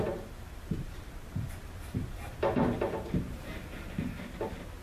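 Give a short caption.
Pencil scratching on a pine board in short strokes as a curve is drawn freehand.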